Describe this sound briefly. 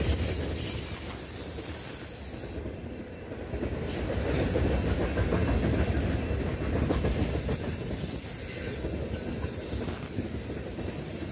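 Canadian National freight train passing.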